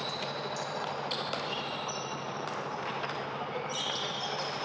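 Basketball game play on an indoor court: a ball bouncing and shoes squeaking on the floor over the steady din of the gym, with short high squeaks coming and going.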